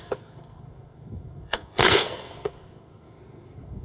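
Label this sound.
suppressed rifle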